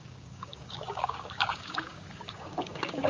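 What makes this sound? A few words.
kayak paddle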